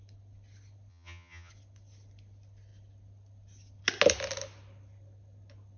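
Pipe shears cutting through plastic push-fit pressure pipe: a couple of faint clicks, then a quick run of sharp clicks ending in a crack a little over three and a half seconds in as the blade goes through the pipe.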